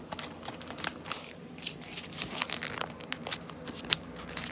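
A many-times-folded sheet of lined notebook paper being folded and pressed into a new crease, with irregular crinkling and crackling.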